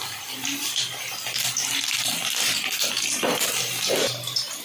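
Chicken pakoras deep-frying in hot ghee in a wok: a steady bubbling sizzle with many small crackling pops, and a couple of louder knocks about three and a half and four seconds in.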